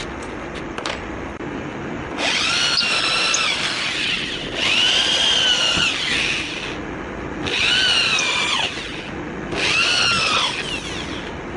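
Corded electric drill run in four short bursts of one to two seconds each while working into a wooden frame. Each burst rises in pitch as the motor spins up and falls as the trigger is released.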